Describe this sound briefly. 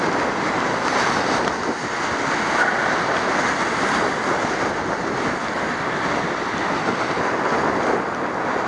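Steady rushing wind and road noise picked up by a camera mounted on a moving bicycle, riding on a wet path.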